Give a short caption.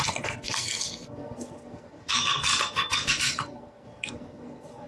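Metal spoon scooping and scraping wet iodized salt out of a plastic tub and tapping it onto a stone plate: short bursts of gritty scraping and quick clicks, with pauses between them.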